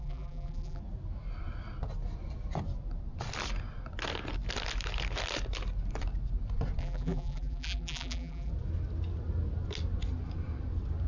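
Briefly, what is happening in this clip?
Gloved hands handling small plastic fuel-line fittings and their plastic parts bag: the bag crinkles and rustles, and the parts click and tap as they are picked up and set down on a board.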